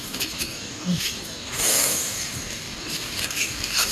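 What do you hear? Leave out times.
Night insects calling steadily in high thin tones.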